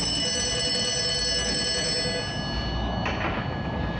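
Shop telephone ringing: a single bell-like ring that starts sharply and dies away over two to three seconds.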